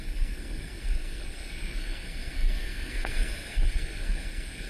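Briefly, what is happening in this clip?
Wind rumbling on the microphone, with a faint steady high whine from the Parrot AR.Drone 2.0 quadcopter's four electric motors that bends in pitch as the drone lifts off. Three sharp clicks.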